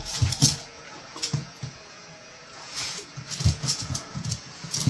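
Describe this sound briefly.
Two schipperkes scuffling and wrestling on a laminate floor: claws clicking and skittering, with bodies bumping in irregular bursts.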